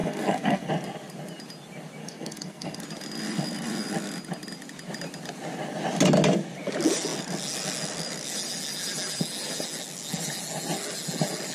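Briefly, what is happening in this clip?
Splashing and knocking as a hooked pike is fought alongside a kayak.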